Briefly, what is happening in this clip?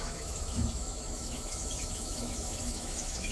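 Stainless steel railcar toilet flushing.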